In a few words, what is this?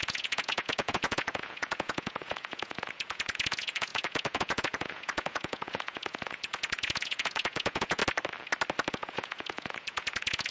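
bat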